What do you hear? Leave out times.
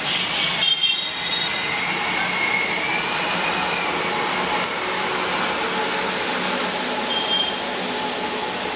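WAP7 electric locomotive and LHB passenger coaches of an express train passing at speed: a steady rumble and clatter of wheels on rail. A few brief high squeals, likely from the wheels on the curve, come part-way through.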